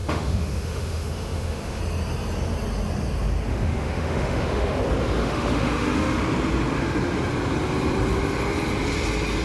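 Heavy bus diesel engine running as a bus drives slowly onto a ferry, a steady low rumble with one short knock just after the start. From about halfway through, a faint tone slowly rises and falls over the rumble.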